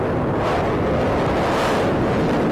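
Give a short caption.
Loud jet noise from US Air Force Thunderbirds F-16 Fighting Falcons flying past.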